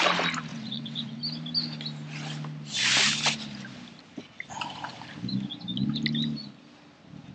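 A hooked carp splashing and thrashing at the surface close to the bank while being played, in a few loud bursts, the biggest near the start and about three seconds in. A low wavering hum runs between the splashes.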